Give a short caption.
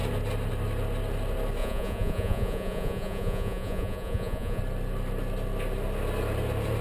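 Nissan Tiida race car's four-cylinder engine heard from inside the cabin, running steadily under power.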